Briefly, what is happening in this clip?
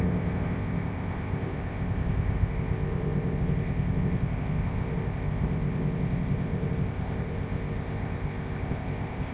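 1991 Mercedes-Benz O 405 city bus running under way.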